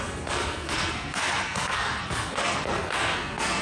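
Jiu-jitsu belts lashed one after another across the back of a man in a gi as he walks a gauntlet of teammates: sharp cracks, about two a second and unevenly spaced, echoing in a large hall.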